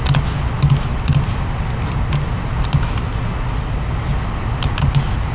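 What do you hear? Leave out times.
Computer keyboard and mouse clicks at a desk: single sharp clicks and short clusters, irregularly spaced, while text is selected, copied and pasted between browser tabs.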